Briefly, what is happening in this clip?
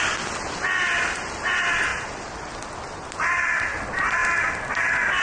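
Crows cawing: about ten harsh caws, mostly in pairs.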